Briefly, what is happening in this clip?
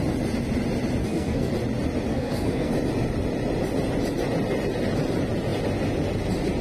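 A freight train's container wagons rolling past on the rails, a loud steady noise of wheels on track.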